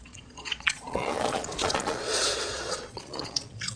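Close-miked eating sounds: wet squishing and clicks as a piece of sauce-glazed fried chicken is pressed into a bowl of thick creamy sauce, along with chewing.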